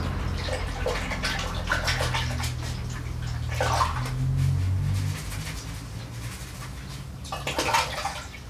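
Water running and splashing as a paintbrush is rinsed clean of Portland cement slurry.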